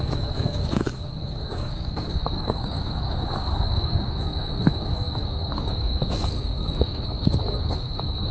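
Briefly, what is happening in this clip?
Steady, high-pitched chorus of insects in woodland, with scattered light crunches and rustles of footsteps through dry leaf litter and camera handling.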